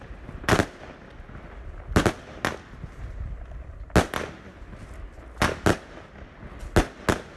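J-fireworks Lumberjack firework compound firing shots into the air: about eleven sharp bangs at uneven intervals, roughly one a second, with a few coming in quick pairs near the end.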